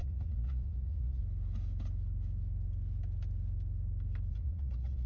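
A steady low engine hum, heard inside a semi-truck's cab, with scattered clicks and scrapes from a cardboard box being cut open and its flaps handled.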